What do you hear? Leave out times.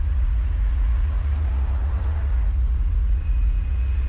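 BMW E46 330Ci's engine idling steadily, with the car's power soft top cycling open.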